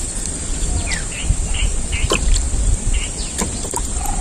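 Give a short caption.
Outdoor ambience: wind rumbling on the microphone.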